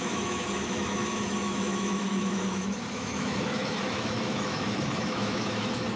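Metal lathe running, turning a steel shaft: a steady machine hum with a few held tones, the sound of the cut changing about three seconds in.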